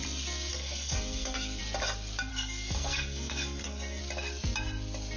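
Metal ladle and silicone spatula scraping and knocking in a stainless steel pot as thick egg masala is spooned and spread over layered biryani rice. A few heavy knocks come a second or two apart, over a steady hiss and a low hum.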